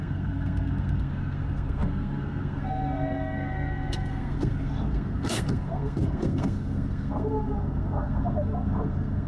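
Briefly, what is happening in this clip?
Inside a kei van's cabin, the engine runs at low speed as the van creeps forward.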